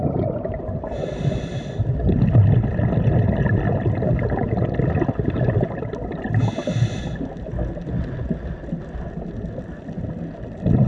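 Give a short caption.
Underwater sound of a scuba diver's regulator breathing.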